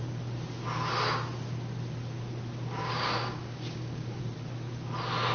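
A woman breathing hard, three breaths about two seconds apart, each timed to the effort of a dumbbell tricep kickback. A steady low hum runs underneath.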